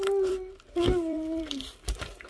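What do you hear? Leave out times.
Slime being pressed to burst its air bubbles, with small crackling pops and clicks.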